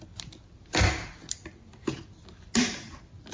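Plastic bottle cap being twisted and pulled off a plastic squeeze bottle: two loud sharp clicks about two seconds apart, with light plastic ticks between them.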